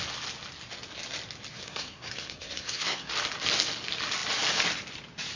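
Plastic packaging crinkling and rustling on and off as baby clothes are pulled out of a plastic bag and handled.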